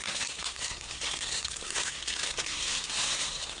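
Clear plastic packaging bag crinkling as it is handled and opened, a dense run of short, irregular crackles.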